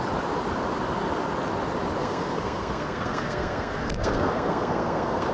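Steady rushing background noise with no distinct pitch, and one sharp knock a little over three and a half seconds in.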